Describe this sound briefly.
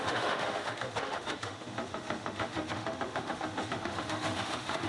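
Pulley-driven meat grinder running with a steady motor hum while purple candy is crushed through it, with scattered sharp cracks.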